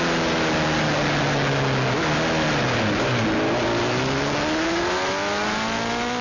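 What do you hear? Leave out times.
Onboard sound of a Honda sport motorcycle lapping a racetrack.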